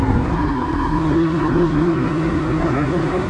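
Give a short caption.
Kawasaki Ninja H2's supercharged inline-four heard from the rider's position at highway speed, under a heavy rush of wind and road noise.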